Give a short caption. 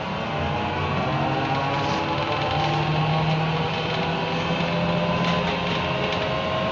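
Inside a moving city bus.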